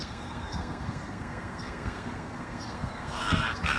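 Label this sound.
wind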